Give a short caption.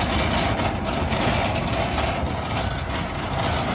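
Wire shopping cart pushed across a paved parking lot, its wheels and basket rattling steadily.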